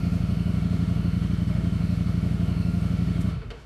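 Ducati Streetfighter V4S's V4 engine running steadily without revving, then cut off abruptly about three and a half seconds in. Below 4000 rpm this engine runs on only two of its four cylinders.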